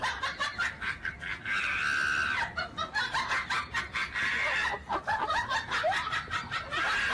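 A person laughing hard in quick repeated bursts, breaking into high-pitched shrieks of laughter, which cuts off suddenly near the end.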